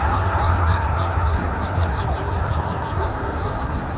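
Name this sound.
jet engine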